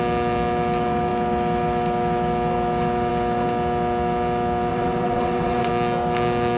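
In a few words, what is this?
TIG welder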